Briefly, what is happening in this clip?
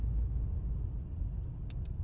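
Steady low rumble of road and engine noise inside a moving car.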